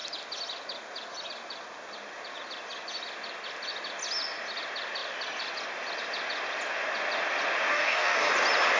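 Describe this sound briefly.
Small birds chirping in many short, high notes in quick succession over a steady outdoor hiss.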